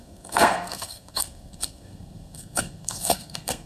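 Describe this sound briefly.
Glossy slime being stretched, folded and squeezed by hand, giving irregular runs of sticky clicks, crackles and small pops, with a few louder snaps among them.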